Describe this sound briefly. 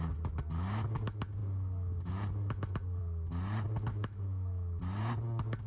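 Ford Puma ST's 1.5-litre three-cylinder turbo petrol engine revved repeatedly through its twin tailpipes.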